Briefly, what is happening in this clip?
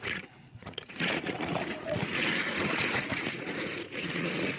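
Toy train running on its track: a rumbling, clattering run with many sharp clicks.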